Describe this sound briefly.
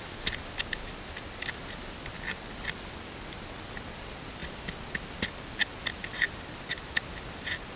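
A hammer tapping metal roof clips over a heating cable on asphalt shingles: irregular, sharp, light metallic clicks and taps, coming in two busy clusters with a lull between them.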